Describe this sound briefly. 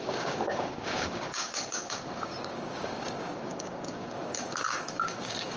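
Eggs being cracked and their shells pulled apart by hand over a glass mixing bowl.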